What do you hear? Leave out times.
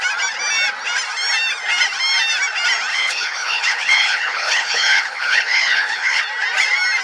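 A large flock of birds calling all at once, a dense chorus of many overlapping harsh, honking calls.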